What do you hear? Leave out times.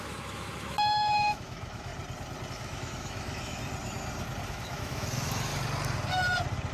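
Tractor diesel engine running steadily.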